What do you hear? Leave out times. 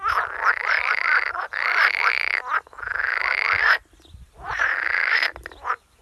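Edible frogs (Pelophylax esculentus) croaking in a pond.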